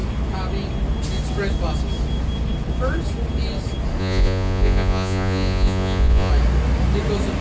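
Cabin of a moving Transmilenio bus: a steady low engine and road rumble that grows louder about halfway through, with faint voices in the background.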